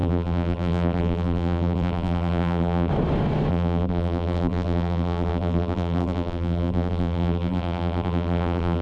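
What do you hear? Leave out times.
Small off-road vehicle's engine running steadily as it drives slowly along a grassy trail, a low droning hum that dips slightly in pitch now and then, with wind and rattle noise from the ride.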